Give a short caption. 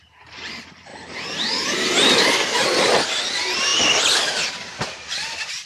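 Electric RC monster truck driving over dirt jumps.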